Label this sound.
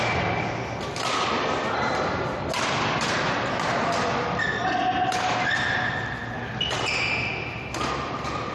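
badminton rackets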